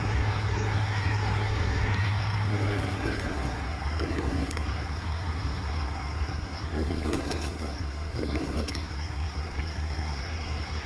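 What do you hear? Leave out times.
Outdoor ambience: insects trilling steadily over a low rumble, with a few soft bird-like sounds now and then.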